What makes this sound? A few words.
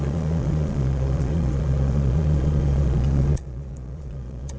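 lock pick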